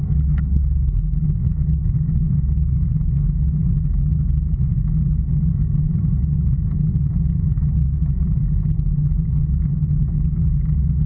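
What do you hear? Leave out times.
Steady low rumble of travel along an asphalt road, mostly wind buffeting the microphone along with road noise.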